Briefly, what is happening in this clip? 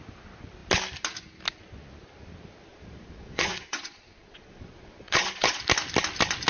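CO2-powered airsoft pistol firing.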